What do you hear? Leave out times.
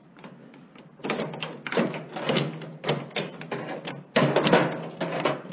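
A screwdriver and gloved hands working the fan motor loose inside a gutted microwave oven.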